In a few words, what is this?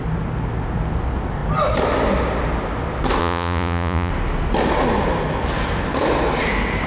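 tennis ball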